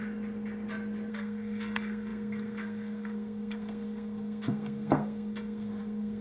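Metal spoon clicking and scraping against a ceramic bowl and on the cake as custard is spooned out, with two louder knocks about four and a half seconds in, half a second apart. A steady low hum runs underneath.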